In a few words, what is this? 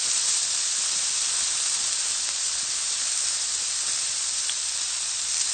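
sizzling steak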